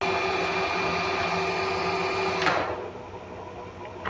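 Steady whir of running network switches' cooling fans, with a few faint steady tones in it, stopping abruptly with a click about two and a half seconds in.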